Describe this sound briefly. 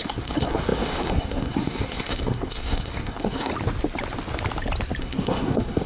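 Water lapping and splashing against an inflatable boat, with scattered small clicks, knocks and rustles from fishing tackle being handled.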